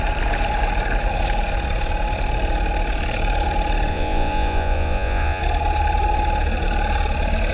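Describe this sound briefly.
Boat engine and propeller running steadily, heard underwater: a muffled, constant drone with a low rumble.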